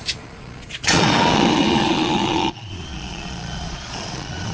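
Corded hammer drill running in one steady burst of about a second and a half, starting sharply about a second in and cutting off suddenly. A lower steady engine-like hum carries on after it.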